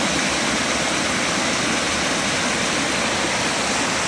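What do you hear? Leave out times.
Water of a rocky stream cascading over and between boulders: a steady rushing sound.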